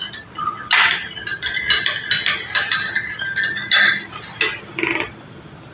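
Metal spoon stirring milk in a glass mug, clinking against the glass now and then; the sharpest clink is about half a second in.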